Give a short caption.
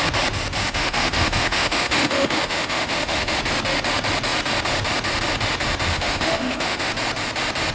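Spirit box sweeping through radio stations, played through a small handheld speaker.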